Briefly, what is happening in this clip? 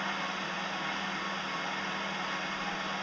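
Small metal lathe running at a steady speed while a boring bar cuts the inside of a spinning plastic bearing blank: an even motor hum with a steady hiss from the cut.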